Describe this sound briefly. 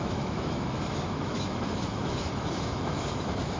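Hopper cars of a long freight train rolling past at steady speed: a continuous rumble of steel wheels on the rails.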